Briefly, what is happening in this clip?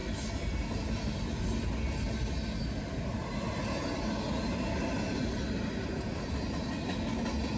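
Freight cars of a mixed freight train rolling past close by at speed: a steady rumble and clatter of steel wheels on the rails.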